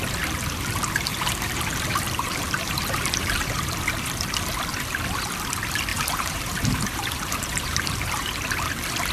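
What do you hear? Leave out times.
Shallow stream water trickling and flowing steadily over stones.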